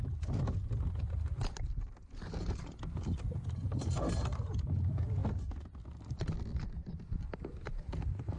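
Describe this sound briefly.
Wind buffeting a kayak-mounted camera's microphone in an uneven low rumble.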